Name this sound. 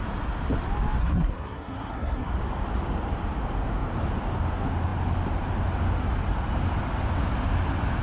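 traffic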